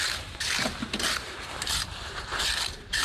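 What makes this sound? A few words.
clam rake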